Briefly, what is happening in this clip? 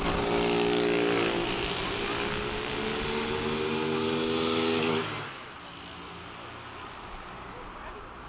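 Cars accelerating past, engines revving.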